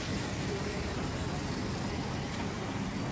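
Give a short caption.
Railway passenger coaches rolling past on the track, a steady low rumble of wheels and running gear.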